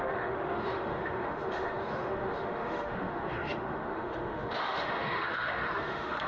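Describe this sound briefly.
Steady road and engine noise inside a moving car's cabin.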